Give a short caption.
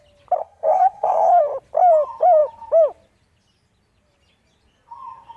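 Spotted dove (tekukur), a "kuk 3" bird, cooing in short phrases of pitched notes that each rise and fall.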